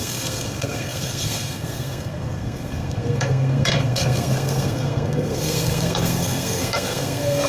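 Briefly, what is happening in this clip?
Shami burgers sizzling on a large flat griddle. A metal spatula scrapes and clinks against the griddle several times as the cook presses and turns them.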